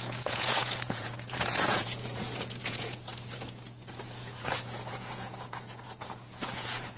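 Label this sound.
plastic bag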